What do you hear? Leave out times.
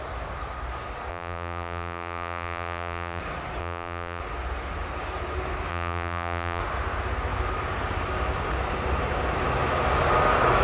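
A Class 66-hauled freight train passing at speed, its wagons rumbling and clattering along the track.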